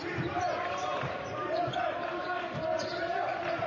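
Basketball being dribbled on a hardwood court, with players' voices calling out in the arena.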